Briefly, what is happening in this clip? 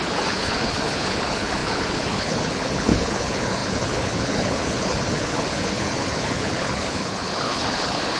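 Shallow river running over rocks in a riffle: a steady rush of water.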